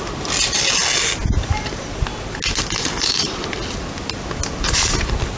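A Panini sticker packet's wrapper being torn open by hand: a rough ripping sound about half a second in, then a quick run of sharp crinkling clicks around two and a half seconds in, and a softer rustle near the end.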